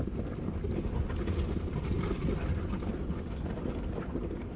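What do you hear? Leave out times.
Jeep rolling slowly down a rocky dirt trail: a steady low engine-and-tyre rumble, with a few sharp knocks and rattles as it goes over rocks.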